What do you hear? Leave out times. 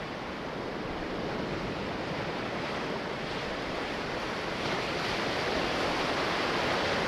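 Sea waves.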